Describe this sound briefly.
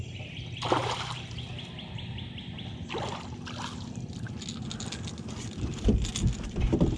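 Hooked bass splashing at the water's surface as it is reeled to the side of a boat, over a steady low hum.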